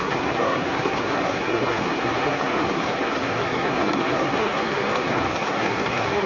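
Steady background hiss with no distinct event, plus a faint click about three and a half seconds in.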